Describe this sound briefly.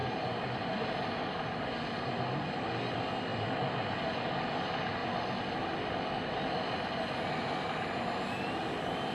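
Large RC scale model aircraft engines running on the runway.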